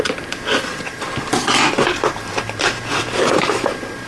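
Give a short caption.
Scissors snipping the packing tape on a tightly taped box and hands working the box open: scattered sharp snips and clicks.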